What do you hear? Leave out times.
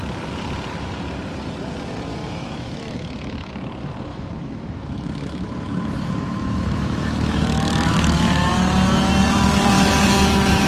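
Several racing kart engines running on the track.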